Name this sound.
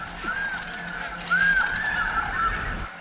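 bird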